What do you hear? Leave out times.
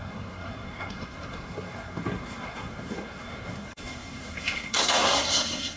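Feed poured from a bucket into a stainless steel bowl.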